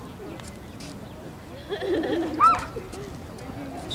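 Distant voices calling out across a soccer field. About two and a half seconds in comes one short shout that rises and falls in pitch, the loudest sound.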